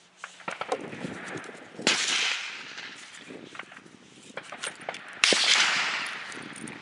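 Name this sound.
gunshot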